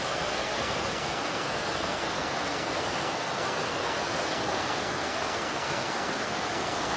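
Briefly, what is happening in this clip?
Waterfall rushing steadily: whitewater pouring over rock ledges in several chutes, an even, unbroken roar of falling water.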